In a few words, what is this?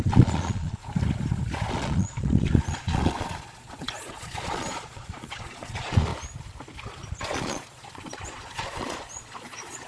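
water bailing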